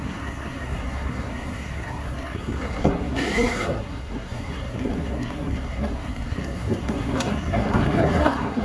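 The steam machinery of a 1920s Ruston Hornsby 90-ton steam face shovel running, a steady mechanical din. About three seconds in, a brief shrill tone sounds for under a second.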